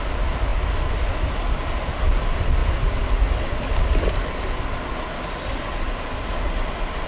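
Steady rush and low rumble of wind on the microphone of a moving bicycle, with no distinct events.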